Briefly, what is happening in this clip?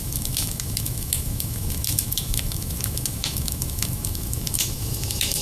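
Campfire ambience: irregular crackles and pops from burning wood over a low, steady rumble.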